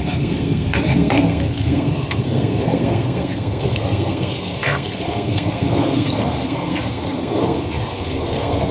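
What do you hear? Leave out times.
Minced ginger and garlic sizzling in hot oil in a stone-coated wok as a spatula stirs them, with sharp clicks of the spatula against the pan.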